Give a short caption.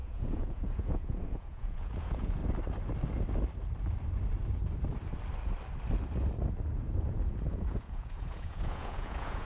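Wind buffeting the microphone of a camera moving at skiing speed, a loud constant rumble, with the hiss and scrape of skis on packed snow rising and falling through the turns.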